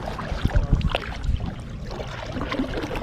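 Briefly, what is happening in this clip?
Kayak paddling: irregular small splashes and drips of water from the paddle and against the hull, over a low rumble of wind on the microphone.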